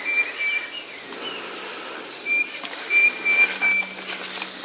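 Insects trilling in a steady, fast-pulsing high chorus, with runs of short, even high notes repeating three or four times.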